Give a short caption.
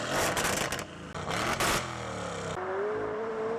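Modified cars and supercars accelerating hard one after another, their engines revving up in rising pitch and dropping back at each gear change, with several loud bursts of exhaust or tyre noise.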